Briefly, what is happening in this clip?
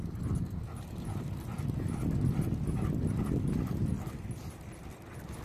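Wind rumbling on the microphone of a moving bicycle, with a German Shepherd trotting and panting alongside.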